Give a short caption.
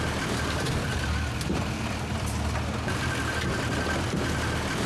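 Bulldozer's diesel engine running steadily under irregular clanking and scraping.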